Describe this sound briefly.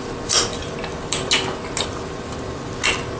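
A person chewing sauced ribs, with irregular wet smacks and clicks from the mouth.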